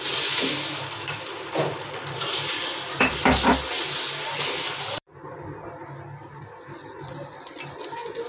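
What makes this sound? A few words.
tawa sizzling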